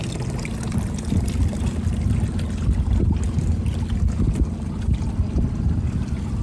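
Water lapping and trickling against a boat hull and floating pontoon, over a steady low rumble, with a few short soft knocks in the second half.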